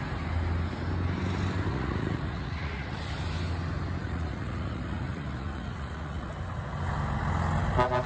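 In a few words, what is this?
truck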